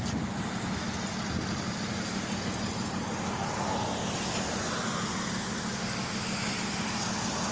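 Road traffic: a steady low engine drone with tyre and road noise from passing cars and a box truck.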